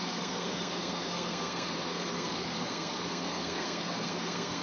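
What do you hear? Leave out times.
Diesel engine of a waste collection truck running steadily, driving the hydraulics of its loader crane as the crane lowers its hook onto a recycling bin.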